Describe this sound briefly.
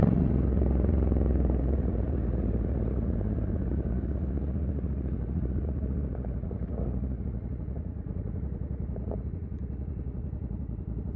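Honda Africa Twin 1100 DCT's parallel-twin engine running on the road on its stock exhaust, its pitch rising and falling.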